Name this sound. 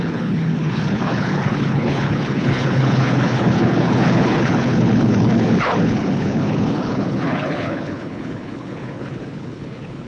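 propeller aircraft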